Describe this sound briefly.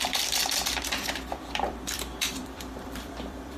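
Crinkling and crackling of an instant ramen cup's packaging being opened by hand.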